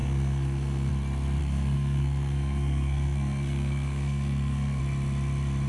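Small outboard motor running steadily at an unchanging pitch, driving the boat at speed.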